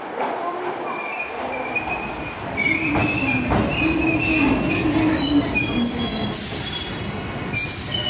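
Iyotetsu 700 series electric train pulling slowly into the platform, its wheels squealing in several high, wavering tones on the curved track over a low rumble that begins about one and a half seconds in. Two short bursts of hiss come near the end.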